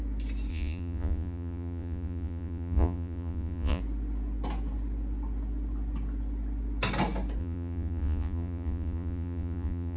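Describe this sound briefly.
A metal espresso portafilter knocked several times in quick succession against a knock box to empty the spent coffee puck.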